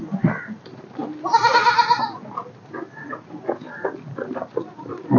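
A goat bleats once with a loud, quavering call about one and a half seconds in, among scattered small knocks and shuffling from the pen.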